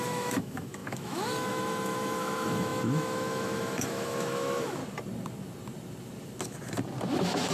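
Electric sunroof motor of a 2012 Buick LaCrosse whining steadily, then stopping under half a second in with a couple of clicks. About a second in it starts again, rises in pitch to a steady whine, runs for about three and a half seconds and winds down. A few more clicks come near the end.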